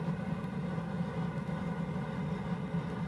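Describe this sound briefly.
Blackstone propane pizza oven running with a steady rumble throughout.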